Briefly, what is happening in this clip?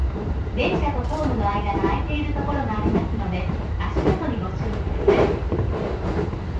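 Commuter electric train running, heard from the driver's cab: a steady low rumble of wheels on rail.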